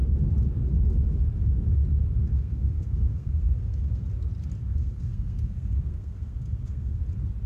RainInsideExtended copy
The sound of rain falling on the roof of my garage. Recorded from inside the garage.
garage, hitting, indoor, inside, outside, Rain, roof